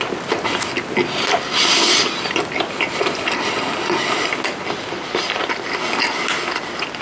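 A person chewing a mouthful of soft cheeseburger: faint, irregular wet clicks and smacks of the mouth, with one short breathy hiss about two seconds in.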